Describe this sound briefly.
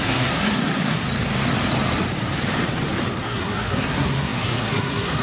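Heavy mixed road traffic passing close by: many small motorcycle engines together with a truck, a pickup and cars, all running at low speed in a continuous, steady mass of engine sound.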